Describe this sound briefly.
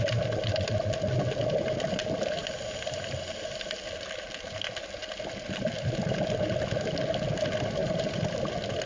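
Underwater sound on a coral reef picked up by the camera: a constant crackle of sharp clicks.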